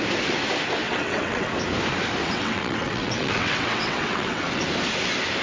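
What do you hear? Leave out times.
Double-stack container train's well cars rolling past close by: a loud, steady rumble and clatter of steel wheels on the rails.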